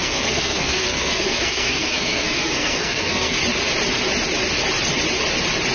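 Steady rushing of a small river flowing, with one faint tick about one and a half seconds in.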